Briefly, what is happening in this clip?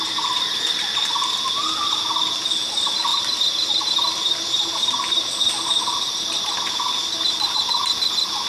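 Tropical rainforest insect chorus: steady high-pitched buzzing and trilling of crickets and cicadas.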